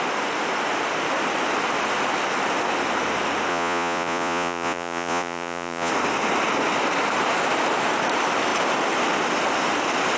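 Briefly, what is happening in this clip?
Ocean surf breaking and washing up a sandy beach: a steady rush of water throughout.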